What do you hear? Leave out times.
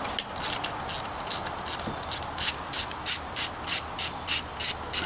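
Ratchet wrench with a 10 mm socket being worked back and forth to undo an ignition coil's hold-down bolt.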